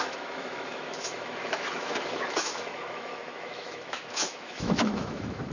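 Crushed ice being scooped and scraped in among freshly caught skates in a boat's fish hold: a run of short, irregular scraping hisses over a steady background rumble.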